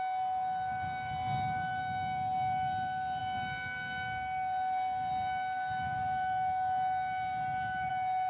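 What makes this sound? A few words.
tornado siren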